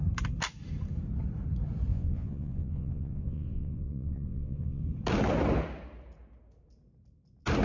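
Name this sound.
pistol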